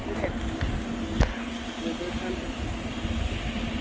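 Pipe-threading lathe running with a steady hum, and one sharp knock about one and a half seconds in.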